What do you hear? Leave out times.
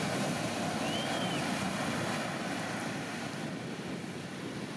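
Storm-swell surf breaking on the beach: a steady rush of crashing and washing waves that swells and eases as sets come through. A few faint, short bird calls rise above it now and then.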